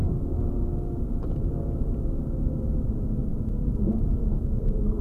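Mazda RX-8's twin-rotor Wankel rotary engine running under load, heard from inside the cabin along with low road and tyre rumble. The engine note sags slowly in pitch, then climbs again near the end as the car is driven round the track.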